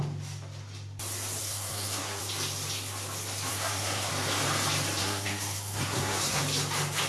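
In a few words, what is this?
shower spray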